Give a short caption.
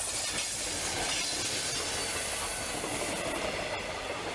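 A Mugunghwa-ho passenger train, a diesel locomotive hauling two coaches, passes close by: a low hum while it approaches.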